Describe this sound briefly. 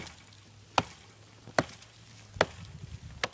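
Handmade Danish-style flint axe chopping into the trunk of a small living tree.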